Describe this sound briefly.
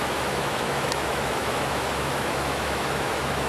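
Steady, even rushing noise of flash-flood water and rain running across pavement.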